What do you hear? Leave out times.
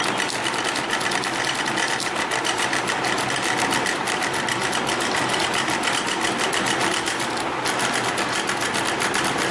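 Stepper motors of a DIY tabletop CNC pen plotter driving the pen carriage as it draws, a steady buzzing with rapid ticking.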